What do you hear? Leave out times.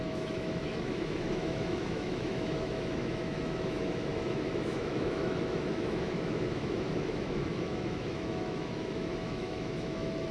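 Jet airliner's engines at takeoff power, heard from inside the cabin: a loud, steady rumble with a thin whine over it, through liftoff and into the climb.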